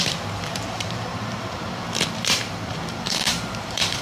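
Plastic parcel wrapping and packing tape being cut and torn open by hand: a few short crackling rips, the loudest about halfway through and a quick run of them near the end.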